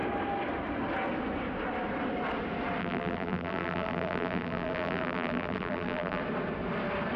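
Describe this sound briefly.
Jet engines of a departing Boeing 787 climbing out and passing the listener, with tones in the engine noise sliding steadily down in pitch.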